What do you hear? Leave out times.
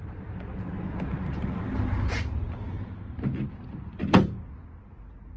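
A screwdriver working the handle's retaining screw through the access hole in a VW Touran's door edge, with metal-and-plastic door handle parts being handled. There are many small clicks and knocks.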